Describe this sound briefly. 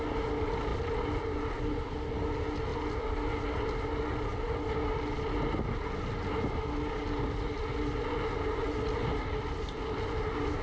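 Wind rushing over the camera microphone while riding a bicycle, with a steady mid-pitched hum underneath.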